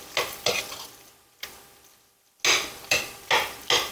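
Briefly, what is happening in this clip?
A metal spoon stirring salt into crumbly ricotta curds in a ceramic bowl, clinking and scraping against the bowl in quick, irregular runs of strokes with short pauses between them.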